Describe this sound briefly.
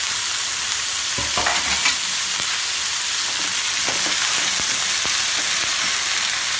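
Cauliflower florets and potato pieces sizzling in hot oil in a steel pan, a steady frying hiss. A steel spoon clicks and scrapes against the pan now and then as the vegetables are stirred.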